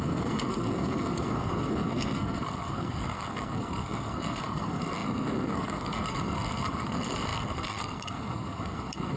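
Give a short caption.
Steady low rumble of wind and road vibration on a handlebar-mounted GoPro Hero 2 while cycling on a paved path, with a few light clicks scattered through it.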